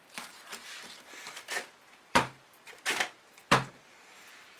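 A run of light knocks and clatter from plastic paint bottles being handled and set down on the work table, the two loudest knocks about two and a half and three and a half seconds in.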